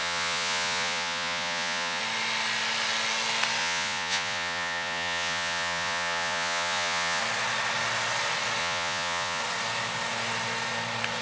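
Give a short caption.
John Deere 7530 tractor's six-cylinder diesel engine running steadily under load, with its front and rear mowers running and cutting grass.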